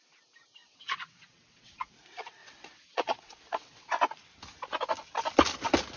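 A white meat chicken squawking and flapping its wings hard as it is caught by hand and carried, in a run of sharp flaps and cries from about half a second in that is loudest at about four and a half to five and a half seconds in.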